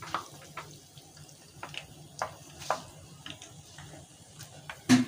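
Hot oil crackling and popping faintly around bofrot dough frying in a pan, in scattered short pops, with one louder knock about four and a half seconds in.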